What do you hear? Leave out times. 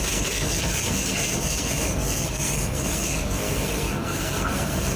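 Whiteboard duster wiping marker writing off a whiteboard.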